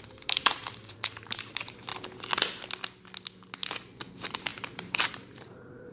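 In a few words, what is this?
plastic packaging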